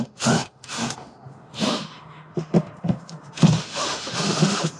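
Cordless DeWalt impact driver undoing wheel arch liner screws: several short bursts on the trigger in the first couple of seconds, then a longer run from about three and a half seconds in.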